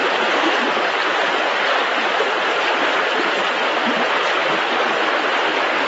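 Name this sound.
river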